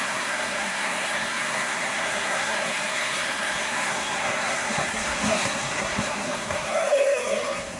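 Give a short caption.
Milwaukee M18 FUEL dual-battery wet/dry vacuum running on its low setting, sucking water up out of a bucket through its hose with a steady rushing hiss.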